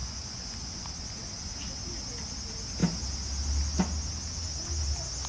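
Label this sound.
insects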